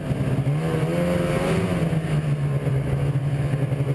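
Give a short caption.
Arctic Cat snowmobile engine running steadily under way.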